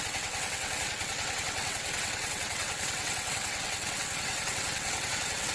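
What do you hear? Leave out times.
Band sawmill running steadily as its blade rips lengthwise through a large teak log, a loud, even machine drone.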